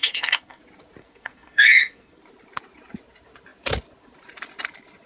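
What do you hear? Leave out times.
Budgies chirping now and then.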